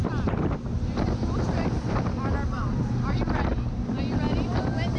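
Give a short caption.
A tour boat's engine running steadily at speed, with wind buffeting the microphone and rushing water from the wake; passengers' voices call out over it.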